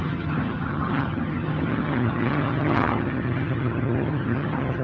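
Propeller-driven Second World War warplane engines droning steadily overhead, a deep even hum with its overtones.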